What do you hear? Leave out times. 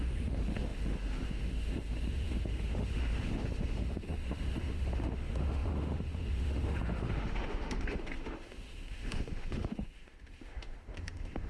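Mountain bike ridden fast along dirt singletrack, heard from a chest-mounted camera: tyre noise and the rattle and clatter of the bike over a heavy wind rumble on the microphone.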